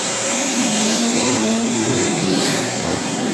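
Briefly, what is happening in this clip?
Mahindra off-road 4x4 engines revving hard, the pitch rising and falling as the throttle is blipped.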